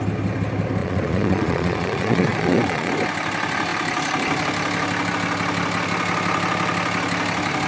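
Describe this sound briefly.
2007 Dodge Ram 2500HD's Cummins turbo-diesel inline-six idling steadily.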